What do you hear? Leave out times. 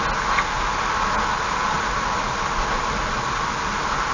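Steady road noise of a car cruising at highway speed, heard from inside the cabin: engine and tyre rumble.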